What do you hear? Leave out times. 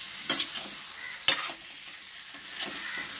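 Marinated chicken frying in a kadai: a steady sizzle.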